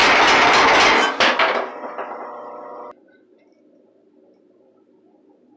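Homemade power hammer pounding red-hot rebar into square bar, about five heavy blows a second. The blows stop about half a second in, a few lighter strikes follow, and the machine keeps running more quietly until the sound cuts off abruptly about two and a half seconds in.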